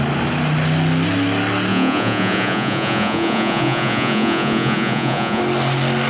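A loud motor-vehicle engine running hard, its pitch stepping up and down about once a second, over a strong hiss.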